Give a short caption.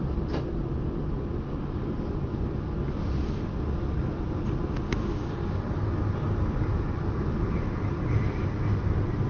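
Class 350 electric multiple unit pulling into the platform, with a shifting whine from its motors and brakes as it slows.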